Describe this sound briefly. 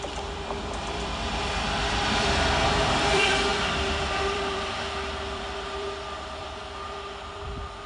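GB Railfreight Class 66 diesel-electric locomotive passing through at speed, its two-stroke V12 engine note steady throughout.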